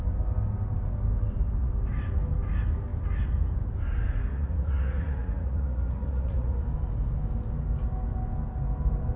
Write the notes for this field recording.
Train are passing by. In the same time a concert is taking place near Floridsdorf bridge.